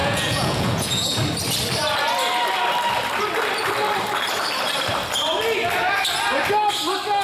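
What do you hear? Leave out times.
Basketball game sounds echoing in a gymnasium: a ball dribbling on the wooden court under continual shouting and chatter from players and spectators.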